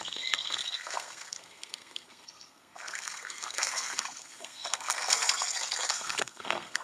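A hooked bass splashing and thrashing at the surface beside a kayak. A fishing reel gives short runs of rapid clicking just after the start and again about five seconds in.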